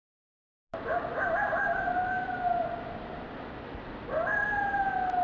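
A coyote howling twice, starting about half a second in. The first howl wavers as it climbs, then holds and slowly falls. The second rises quickly, then slides slowly down.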